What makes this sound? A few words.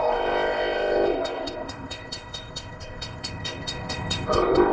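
train horn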